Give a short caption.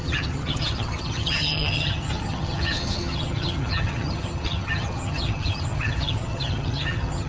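Small birds chirping over and over in a dense, continuous chorus.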